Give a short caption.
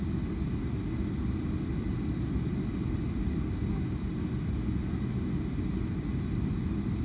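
Steady low rumble of a Boeing 757-300 with its Rolls-Royce RB211 engines running, with a faint steady high whine over it. The level does not change.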